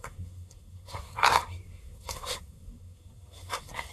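Hands rummaging through a small plastic tub of toy objects: a few short crinkling, rustling handling noises, the loudest about one and a half seconds in.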